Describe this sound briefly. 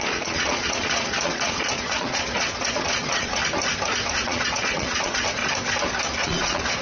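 Quick, continuous clicking and light clinking of steel tweezers and small brass parts on a clock movement being taken apart.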